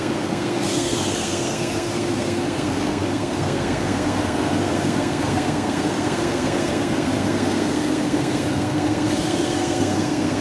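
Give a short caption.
OMET Multifilm 520 FP flexo printing press running, its web moving through the rollers: a steady mechanical din with a constant hum.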